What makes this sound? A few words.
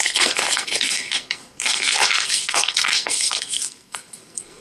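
handling noise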